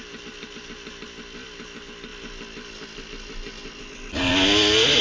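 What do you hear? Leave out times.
Dirt bike engine idling with a steady beat.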